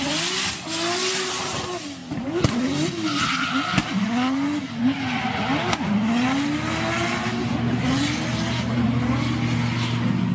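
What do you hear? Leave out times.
A car doing a burnout: the engine revs up and down over and over while the spinning tyres screech.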